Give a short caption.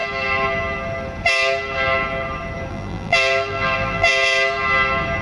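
A 060-DA (LDE2100) Sulzer diesel-electric freight locomotive sounds its horn in a long series of short blasts as it approaches.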